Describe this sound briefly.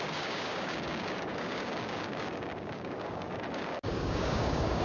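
Blizzard wind blowing steadily across open tundra.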